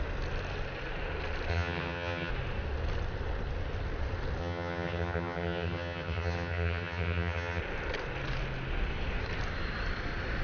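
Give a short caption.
Wind buffeting the microphone and tyre noise from a TEVERUN Blade Mini electric kick scooter ridden at speed in dual-motor turbo mode: a loud, steady low rush with no breaks.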